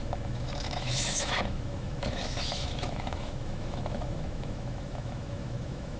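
Large photo prints sliding against each other as the top sheet is drawn off the stack: two brief papery swishes about one and two seconds in, with a few light taps of the sheets against the table.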